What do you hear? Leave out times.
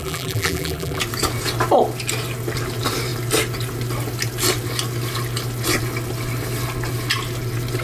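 Pot of hot-pot broth bubbling on a stovetop, with irregular small pops over a steady low hum.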